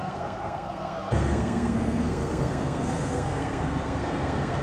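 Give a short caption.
Street sound of a metre-gauge tramway and road traffic.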